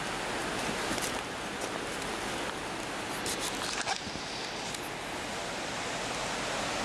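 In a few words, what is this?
stream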